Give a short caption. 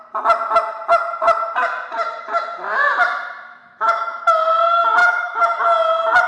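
Short-reed Canada goose call blown by hand in fast runs of honking notes that break sharply in pitch.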